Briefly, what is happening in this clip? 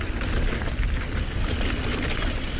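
Wind rumbling on an action camera's microphone at speed, over the continuous rolling, rattling noise of a mountain bike's tyres, chain and frame descending a dirt flow trail.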